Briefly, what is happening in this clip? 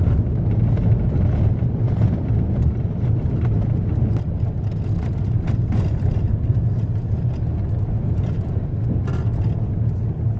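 Car driving on a gravel road, heard from inside the cabin: a steady low rumble of engine and tyres with many scattered clicks and knocks from the gravel.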